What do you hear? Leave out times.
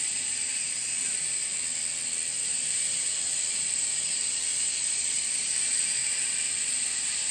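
Miniature one-cylinder, single-acting steam engine driving a small model rail speeder around its track. It runs steadily with a fast, even mechanical clicking and a constant high hiss.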